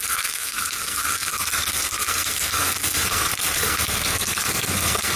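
Sliced shallots frying in hot oil in a small kadai for a sambar tempering: a steady sizzle dotted with many small crackling pops.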